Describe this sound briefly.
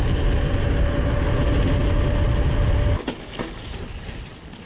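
Mountain bike rolling fast down a paved road: heavy wind noise on the camera's microphone, with a steady tyre hum.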